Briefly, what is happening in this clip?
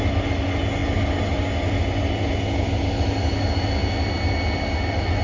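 EMD diesel-electric locomotive idling.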